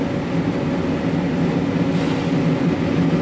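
Truck electric APU's 12-volt all-in-one under-bunk air conditioner running, with its compressor on and the blower at its highest fan setting. It makes a steady low hum with a rush of air.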